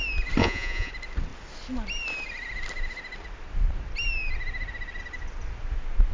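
A songbird repeating the same short phrase about every two seconds, a rising-and-falling whistle followed by a short even trill, over low wind rumble on the microphone. About half a second in, a single sharp thump as the car's tailgate shuts.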